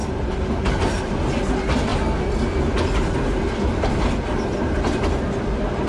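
Sydney O-class heritage electric tram running along the track, heard from inside its open wooden cab: a steady rumble with a constant hum, and sharp clacks of the wheels over rail joints about once a second.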